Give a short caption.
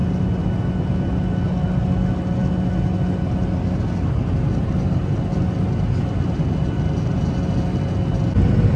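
Steady cabin noise of a passenger jet in descent.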